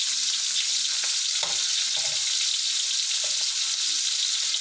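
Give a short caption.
Chicken pieces frying in oil in a wok, a steady sizzle, with a spatula scraping and knocking against the pan now and then as the pieces are turned.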